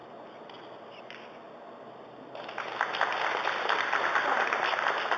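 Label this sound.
audience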